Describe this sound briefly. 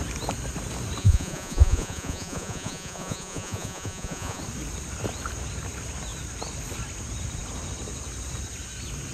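Insects chirring in a steady, even high-pitched chorus.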